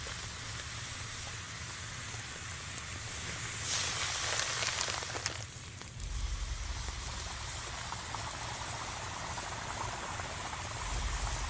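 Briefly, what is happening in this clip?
Rubber eraser sizzling and crackling as it burns and melts in a flame, with a steady hiss, scattered crackles and three louder rushes of hiss.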